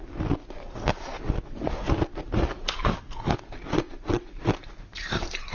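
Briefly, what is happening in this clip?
Ice coated in matcha powder being bitten and chewed: a continuous run of close, rapid crunches and crackles.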